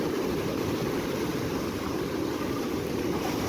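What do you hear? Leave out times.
Ocean surf washing against a rocky shore: a steady rush of breaking water.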